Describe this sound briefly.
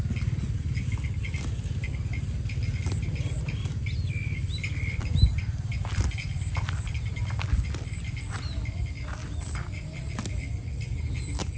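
A zebu cow grazing: repeated short, crisp tearing and crunching as it pulls up and chews grass, over a steady low rumble.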